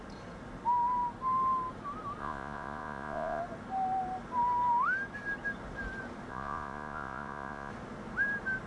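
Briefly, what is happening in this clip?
A person whistling a slow tune, one note at a time with small slides between pitches, over the steady road and engine noise inside a moving car's cabin.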